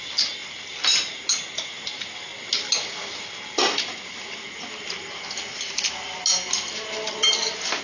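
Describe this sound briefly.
Spoons and chopsticks clinking and scraping on ceramic plates and bowls as several people eat: irregular sharp clinks.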